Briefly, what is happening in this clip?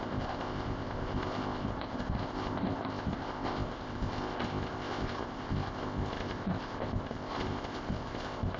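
Heavy rain falling steadily on a storm-chase vehicle's roof and windshield.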